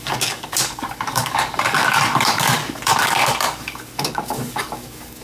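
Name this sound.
makeup items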